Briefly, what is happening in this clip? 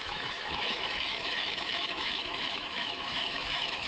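Hand-cranked ice auger drilling a hole through ice: a steady grinding scrape of the cutting blades biting into the ice.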